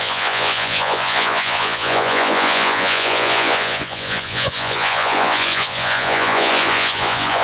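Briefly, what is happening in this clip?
Footsteps sloshing and splashing through flooded swamp grass.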